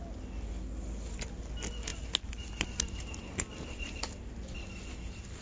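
Cast net being handled, its lead sinkers giving a few sharp clicks and clinks, over a steady low rumble. A faint, thin high tone comes and goes.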